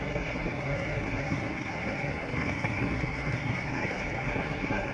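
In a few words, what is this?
vehicle engine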